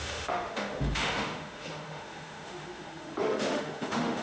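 A few sudden knocks and bumps in a small tiled room. The strongest comes about a second in, and two loud ones follow near the end.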